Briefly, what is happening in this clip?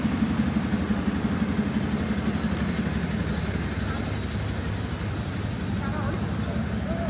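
Road traffic on a city street: car and lorry engines running as vehicles pass.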